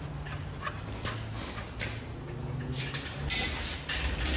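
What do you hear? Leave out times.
Dog whining.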